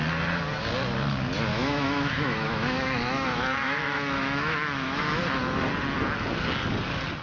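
Several dirt bike and quad engines running and revving across the field, their pitches wavering up and down as they ride. The sound cuts off abruptly near the end.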